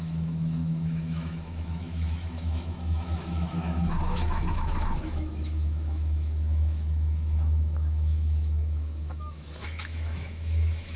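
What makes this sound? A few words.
gondola lift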